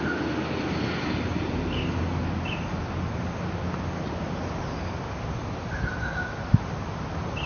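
Outdoor mudflat ambience: a steady low rumble with a few faint, short bird chirps and a single sharp click about six and a half seconds in.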